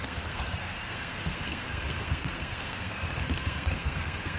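Computer keyboard typing: faint, irregularly spaced key clicks.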